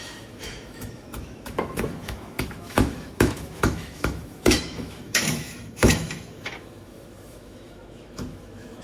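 About ten sharp knocks in a quick, uneven run, like blows struck on a hard surface, with one more knock a couple of seconds after the run ends.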